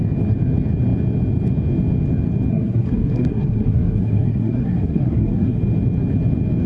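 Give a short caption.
Steady cabin noise inside an Airbus A340-600 descending on approach: a loud low rumble of airflow and its four Rolls-Royce Trent 500 engines, with a thin steady whine above it.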